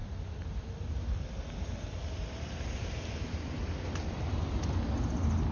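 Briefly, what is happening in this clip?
Road traffic noise.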